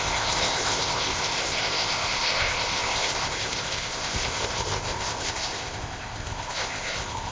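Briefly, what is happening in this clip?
Sawmill machinery running steadily.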